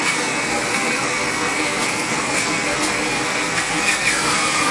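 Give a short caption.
High-speed paper napkin folding machine with its inline packaging machine running.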